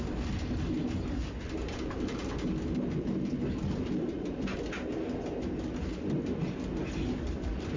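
EN57 electric multiple unit running, heard from inside the driver's cab: a steady low rumble with a dense, rapid clatter of clicks over it.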